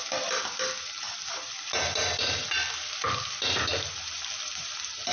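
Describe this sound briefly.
Green peppers sizzling in oil in an aluminium pot while a metal spoon stirs and scrapes against the pot.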